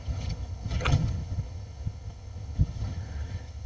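A golf club striking a ball off fairway grass: one sharp, crisp click about a second in, followed by a brief low rush.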